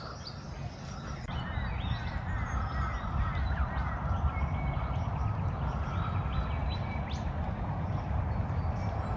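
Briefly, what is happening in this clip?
Several birds chirping and whistling, with many short calls and quick rising notes overlapping, over a steady low rumble.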